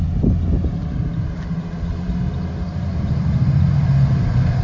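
Tuned Nissan 350Z's 3.5-litre V6 running through its modified exhaust as the car drives up at low speed, with a deep, steady note that grows louder as it comes closer in the second half.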